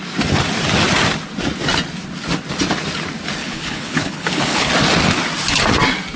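Irregular rustling and small knocks of camping gear being handled and rummaged through, the loudest about five and a half seconds in, over a steady rush of flowing river water.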